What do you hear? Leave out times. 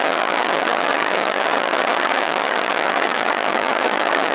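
Distant ocean surf heard as a steady, even wash of noise, with no single wave breaking out above the rest.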